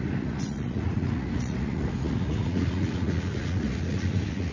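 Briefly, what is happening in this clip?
Double-stack intermodal freight cars rolling past close by: a steady low rumble of steel wheels on rail.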